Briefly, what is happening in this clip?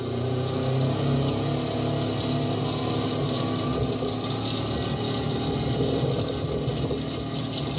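Utility vehicle's engine running as it drives across rough ground.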